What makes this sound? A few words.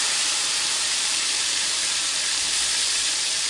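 hiss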